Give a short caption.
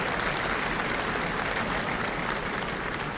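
Large seated audience applauding.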